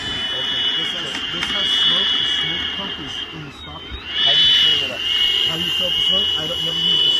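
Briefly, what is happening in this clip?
The 80 mm electric ducted fan of a Freewing Avanti S model jet whines steadily as the jet taxis. The whine rises in pitch, breaks off and comes back louder.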